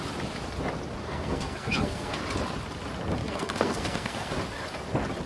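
Wind buffeting the microphone over outdoor harbour ambience, with a few faint clicks and knocks scattered through.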